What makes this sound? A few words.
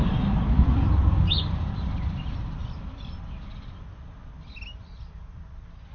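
vehicle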